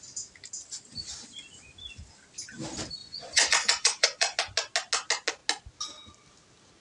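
A Belgian shepherd puppy of about four weeks gives a rapid run of about a dozen short, high, squeaky yips, roughly six a second, dying away after a couple of seconds. Faint rustling and small clicks of the puppies moving on their bedding come before it.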